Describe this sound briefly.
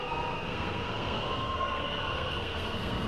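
Electric multiple unit passing close by, its traction motor whine slowly rising in pitch as it accelerates, over the steady rumble of wheels on rail.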